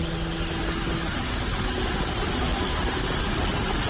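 Boeing Stearman biplane's radial engine and propeller running steadily in cruise, heard from the open cockpit with loud wind rush over the microphone.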